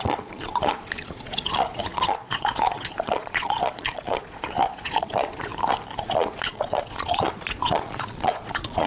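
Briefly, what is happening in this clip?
Close-miked chewing of raw spoon worm (gaebul), with a steady rhythm of chews and bites.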